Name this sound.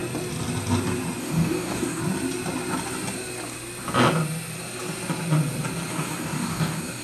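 robot motor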